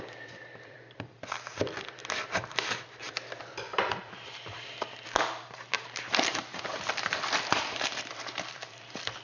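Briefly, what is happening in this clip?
Trading-card pack wrappers crinkling and tearing as hands open and handle the packs, in uneven rustling spells with sharp crackles.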